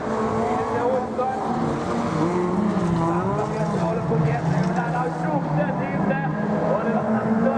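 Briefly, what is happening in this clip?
Several folkrace cars racing on a dirt track, their engines revving up and down as they accelerate and lift off, several engine notes overlapping.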